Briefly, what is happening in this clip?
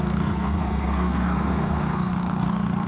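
Small Chinese 90cc ATV's single-cylinder engine running at a steady speed as it circles, with gravel crunching under the tyres.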